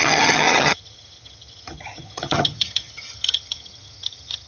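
Handheld gas torch hissing steadily as it heats a Loctite-locked nut, shut off abruptly about a second in. Then faint clicks of metal parts being handled.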